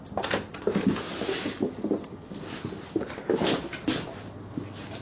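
Two cats play-fighting on a wooden floor: paws scrabbling and bodies bumping in a run of short, irregular scuffles.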